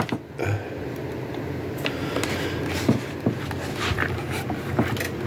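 Handling noise of a wooden case on a table: scattered light knocks, taps and scrapes as it is picked up and turned over.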